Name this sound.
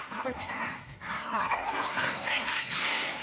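baboon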